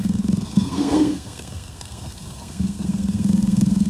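A deep, rumbling growl, ape-like, made in the throat, in two stretches: one through the first second and a longer, louder one near the end.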